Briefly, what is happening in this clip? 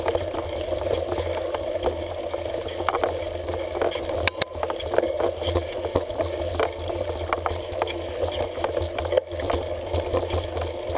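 Mountain bike ridden over a rough dirt trail, heard from a handlebar-mounted GoPro: a steady rumble of wind and tyres on dirt, with frequent small rattles and clicks from the bike and camera mount jolting over the ground.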